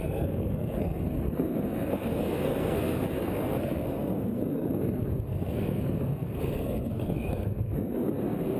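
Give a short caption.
Airflow buffeting the microphone of a camera mounted on a paraglider harness in flight: a loud, steady rush of wind, strongest in the low range, with a few faint short whistles that slide up or down now and then.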